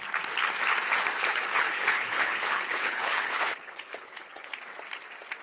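Audience applauding, loud for nearly four seconds, then dropping off suddenly to thinner, softer clapping.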